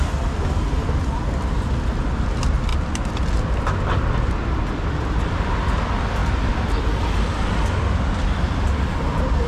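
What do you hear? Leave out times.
Steady city traffic noise from cars passing on the road alongside, a continuous rumble with no single vehicle standing out.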